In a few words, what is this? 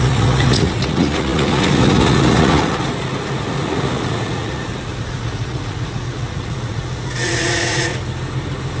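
jeep engine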